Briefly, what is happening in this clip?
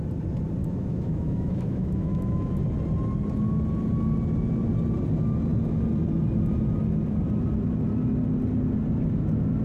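Airbus A330 engines spooling up to takeoff thrust, heard from inside the cabin over the wing.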